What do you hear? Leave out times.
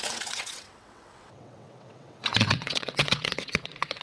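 Plastic toy cars crushed under a car tyre.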